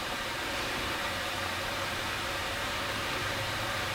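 Steady hiss with a faint low hum: the recording's background noise, with no other sound.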